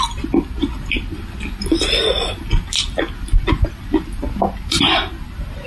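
Close-up mouth sounds of eating steamed veg momos: wet chewing and lip smacks, with two breathy rushes of air, about two and five seconds in. The momos are hot and chilli-spicy enough to burn the tongue.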